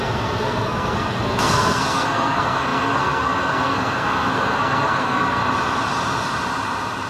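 Steady roar of a glassworks reheating furnace (glory hole) burner, with a brief brighter hiss about one and a half seconds in, fading out near the end.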